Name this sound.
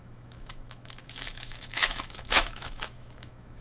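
card pack wrapper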